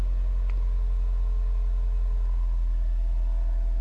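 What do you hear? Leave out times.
Exhaust of a 2015 Subaru WRX's turbocharged 2.0-litre flat-four idling steadily, a deep, even drone heard at the quad tailpipes.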